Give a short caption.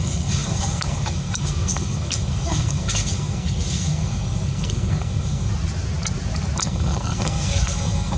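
Steady low outdoor rumble, with about a dozen short sharp clicks scattered through it.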